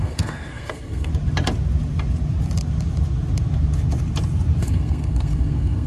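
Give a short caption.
Hands fitting a refrigerant gauge hose's quick coupler onto an A/C service port: scattered clicks and knocks of metal fittings.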